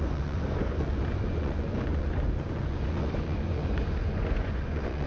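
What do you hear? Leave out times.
Motorcycle engines running in a mass parade of motorcyclists, with engine notes rising and falling, under strong wind rumble on the microphone.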